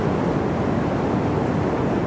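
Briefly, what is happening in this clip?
Steady rush of ocean surf, with wind on the microphone.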